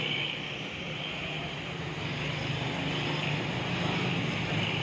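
Steady low mechanical drone with a hiss over it.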